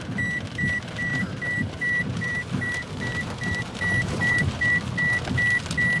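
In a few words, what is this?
car chime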